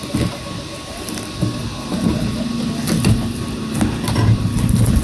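Fingers peeling the charred, brittle skin off a grilled banana: soft irregular crackles and clicks of the burnt peel tearing and flaking onto a foil plate.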